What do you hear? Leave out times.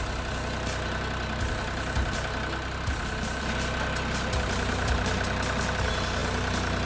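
Fumetsu 30 HP tractor's 1.6 L three-cylinder diesel engine running steadily while the front-end loader lifts its bucket, with a steady high whine over it and occasional low thumps.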